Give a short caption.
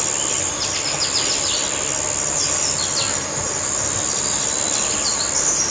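Countryside ambience: a steady high-pitched insect drone, cricket-like, under frequent chirps and short calls of several songbirds.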